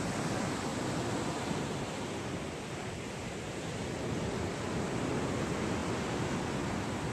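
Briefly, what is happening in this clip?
Ocean surf.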